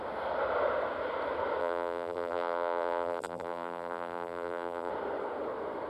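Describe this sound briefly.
Jet airliner engines roaring as a Jet2 Airbus A321 touches down and rolls out on the runway.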